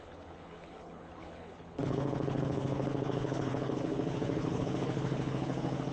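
A low steady hum, then about one and a half seconds in, abruptly, a much louder engine running steadily with an even throb.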